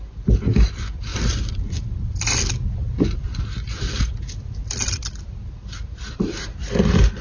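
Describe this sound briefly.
Handfuls of whole coffee beans poured into the brass body of a Turkish hand coffee grinder, rattling in about five short bursts, the first the loudest, with a couple of dull knocks in between.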